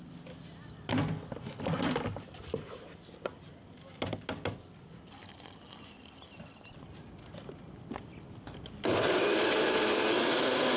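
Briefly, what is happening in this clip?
Scattered knocks and clatter.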